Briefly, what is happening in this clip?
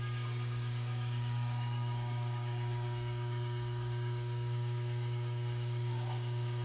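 A #12 electric meat grinder running steadily under load, its motor giving a constant hum with steady higher tones as deer trimmings feed through the auger and out the coarse grinding plate.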